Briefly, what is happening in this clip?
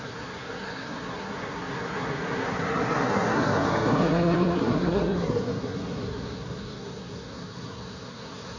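Road vehicles with engines running.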